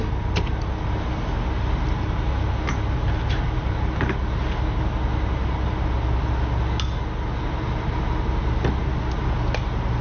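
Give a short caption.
Heavy diesel truck engine idling with a steady low hum, with a scattering of short sharp clicks and taps as a hard plastic window screen and a utility knife are handled.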